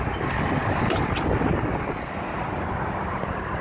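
A 1992 Ford Mustang GT's door latch clicks once, sharply, about a second in as the door is opened, with a fainter click just after, over a steady low background rumble.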